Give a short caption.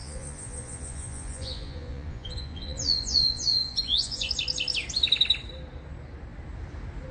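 Jilguero × canary hybrid (mixto) singing in bouts of fast, high, sweeping and trilled notes.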